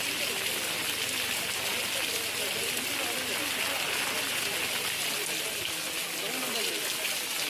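Steady rain falling, an even hiss that holds through without a break, with voices murmuring faintly in the background.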